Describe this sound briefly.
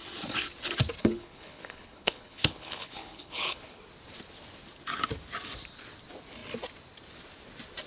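Firewood being handled: wooden sticks and logs knocking together in irregular sharp clacks, with some rustling.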